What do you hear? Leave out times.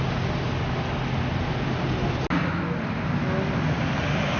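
Car engine running with road noise.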